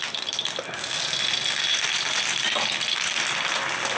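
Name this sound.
frying food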